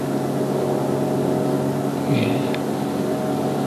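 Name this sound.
engine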